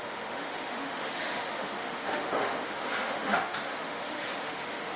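Steady shop background noise, with a few short knocks and rustles about two and a half and three and a half seconds in as parts are handled inside a model jet's fibreglass fuselage.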